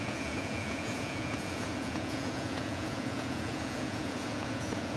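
Overhead poultry shackle conveyor running, a steady mechanical clatter of chain and trolleys with a low drone underneath.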